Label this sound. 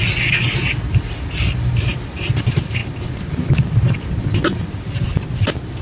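pencil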